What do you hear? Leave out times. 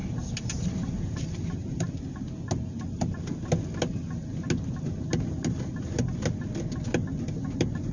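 Car interior while driving slowly: a steady low rumble of engine and tyres.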